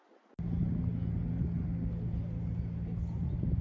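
An engine hum with a low rumbling noise, cutting in abruptly about half a second in and then running steadily.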